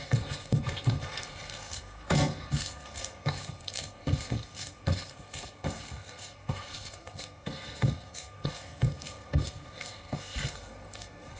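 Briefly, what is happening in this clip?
Hands kneading and gathering a soft, slightly slack bran-flour bread dough in a glazed earthenware bowl.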